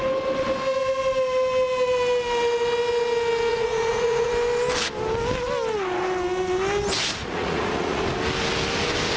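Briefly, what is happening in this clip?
FPV quadcopter's brushless motors (Cobra 2208 2000KV) and 6-inch propellers whining in flight, the pitch dipping and rising with throttle through turns, with wind rushing over the onboard camera's microphone at times.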